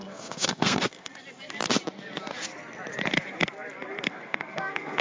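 Crowd chatter with a series of sharp, irregular clicks and pops scattered through it, the loudest cluster about half a second in.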